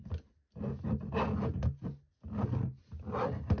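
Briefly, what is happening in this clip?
Hollow plastic Mrs. Potato Head toy being handled and taken apart: irregular clicks, knocks and scraping of plastic parts against each other and the tabletop.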